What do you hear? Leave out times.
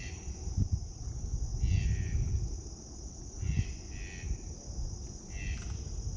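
Insects droning steadily in a high, unbroken band.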